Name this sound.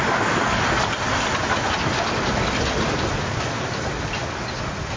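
steam locomotive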